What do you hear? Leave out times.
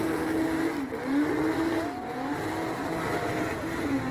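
A car's engine revving hard during a burnout, its pitch rising and falling over and over as the throttle is worked. Under it runs the hiss and squeal of the rear tyres spinning on the pavement and throwing thick smoke.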